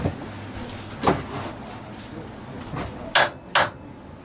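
Torque wrench clicking as keel bolts are retorqued: a few faint knocks, then three sharp metallic clicks in the last second and a half, coming in quick pairs, the wrench's signal that the bolt has reached its set torque.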